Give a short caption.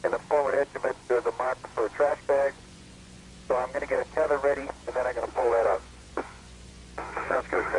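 Radio voice transmissions that sound thin and narrow, over a steady hiss and a low electrical hum.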